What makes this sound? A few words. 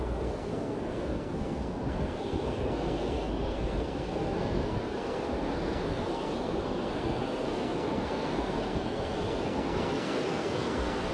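surf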